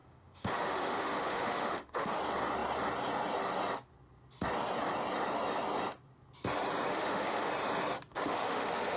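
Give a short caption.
Small handheld butane torch hissing steadily.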